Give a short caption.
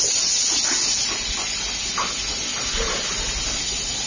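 Compressed air hissing through a cold box core shooter machine's pneumatics.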